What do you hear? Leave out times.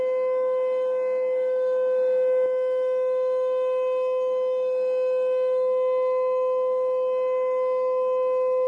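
Outdoor tornado warning siren sounding loud and close during its scheduled test: one steady tone.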